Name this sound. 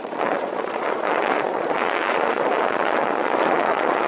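bicycle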